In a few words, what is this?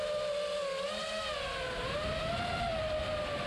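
drone motors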